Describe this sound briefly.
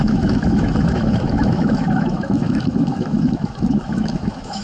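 Scuba diver breathing underwater through a regulator: a short hiss on each inhalation.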